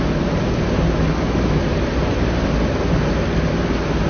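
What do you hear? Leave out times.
A boat under way: its engine drones steadily beneath a constant rushing noise of wind and water.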